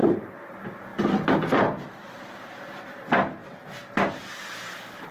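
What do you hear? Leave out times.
Plywood panels of a homemade truck-bed platform being lifted and set back down: wooden knocks and clatters in several clusters, about a dozen in all.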